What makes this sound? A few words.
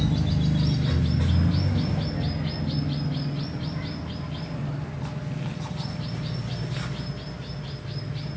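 bird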